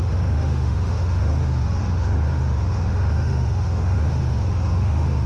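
Isotta Fraschini turbocharged diesel W18 engine of a torpedo boat running steadily under way: a deep, even drone, with water rushing and spraying along the hull.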